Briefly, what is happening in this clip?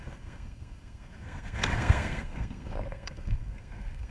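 Wind buffeting the microphone over choppy water, with scattered knocks and clicks as a hook and lure are worked free of a caught fluke by hand.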